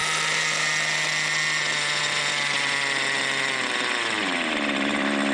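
Thunder Tiger .50 R/C helicopter's glow-fuel two-stroke engine running on the ground with the main rotor spinning. About three and a half seconds in, the engine note drops smoothly in pitch and settles to a lower, steady idle as the throttle comes back.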